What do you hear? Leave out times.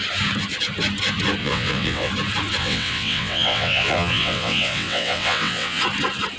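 Graphite pencil shading on paper: faint, rapid scratching strokes rubbing back and forth.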